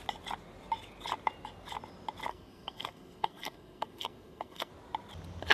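Knife blade shaving a wooden stick into a taper: a quick run of short scraping strokes, about three a second, with a few louder strokes near the end.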